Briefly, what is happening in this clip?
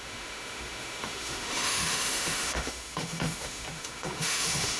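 Shrimp and broccoli stirred with a wooden spoon in a stainless steel pan over heat: repeated knocks and scrapes of the spoon against the pan over a steady sizzle.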